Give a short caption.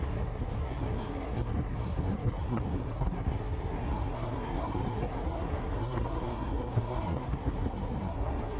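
Motorbike engine running on the move, steady over a rush of road and wind noise.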